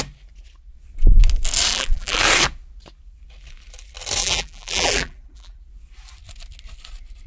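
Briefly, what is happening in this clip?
Velcro hook-and-loop circles being peeled one at a time off a board of Velcro strips: about a dozen short, crisp rips with gaps between them.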